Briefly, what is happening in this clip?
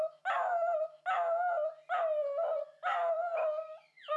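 West Highland White Terrier howling.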